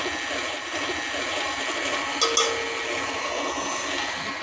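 Electric stand mixer running steadily, its paddle beating crumbly shortbread dough in a glass bowl. A light click sounds about two seconds in and another near the end.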